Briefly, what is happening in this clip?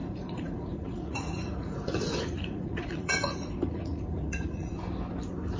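Forks clinking and scraping against plates now and then, with a few louder taps, over a steady low hum.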